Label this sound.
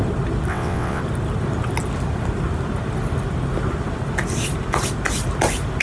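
thunder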